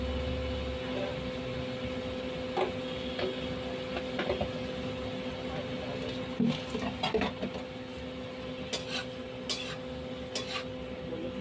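A steel spatula clinking and scraping against a steel kadhai as onions and tomatoes are stirred in hot oil, about ten separate clinks, over a steady frying hiss and a low hum.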